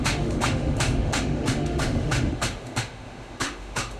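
A wide cleaver-like knife scraping the scales off a large fish, in quick strokes about three a second, each a sharp scrape. A low rumble underneath dies away about two-thirds of the way through.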